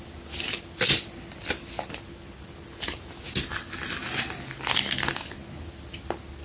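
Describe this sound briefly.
Small plastic zip-lock bags of diamond-painting drills crinkling as they are handled: faint, scattered crackles.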